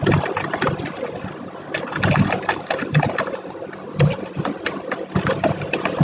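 Computer keyboard keys clicking in scattered, irregular single keystrokes during typing, with pauses between them.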